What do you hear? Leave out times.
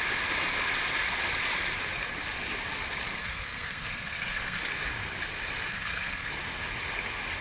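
Shallow river rapids rushing around an inflatable kayak, the water noise growing steadily louder as the boat moves into whitewater.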